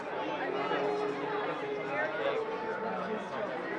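Overlapping chatter of several people talking at once in a metro station, with no single voice standing out.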